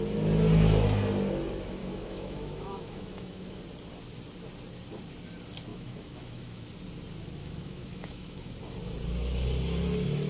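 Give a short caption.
Chopped pork innards simmering in their juices in a wok, with a steady sizzle.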